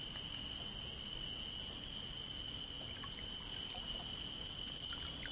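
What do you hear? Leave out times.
Steady high-pitched insect buzzing over a low rumble, with a few faint scattered ticks.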